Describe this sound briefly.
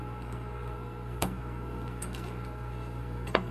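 Side cutters snipping off the sharp metal ends left sticking out of a plastic weld: about five short, sharp clicks.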